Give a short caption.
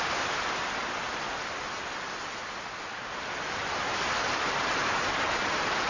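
Ocean surf: waves breaking and washing.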